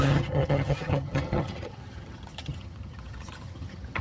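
Power drill driving a 38 mm hole saw through icebox insulation, loud at first and winding down to a stop within the first two seconds. A few light knocks and clicks follow, the sharpest near the end.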